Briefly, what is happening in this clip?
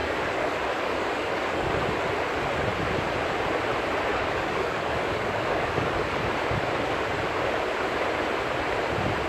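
River water flowing, a steady even rush.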